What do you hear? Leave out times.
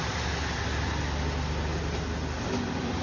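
Diesel railcar engines running at a station platform.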